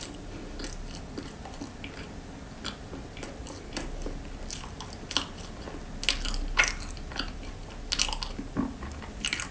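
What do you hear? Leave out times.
A person biting into and chewing a flaky cream croissant topped with whipped cream. There are scattered crisp crackles of pastry throughout.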